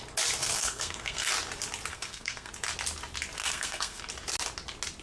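Plastic-foil wrapper of a trading card pack being torn open and crinkled as the cards are handled: an irregular run of sharp crackles, loudest about half a second and one and a half seconds in.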